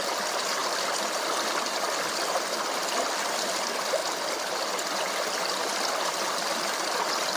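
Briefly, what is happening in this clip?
Stream of flowing water babbling steadily, a continuous, even splashing with no breaks.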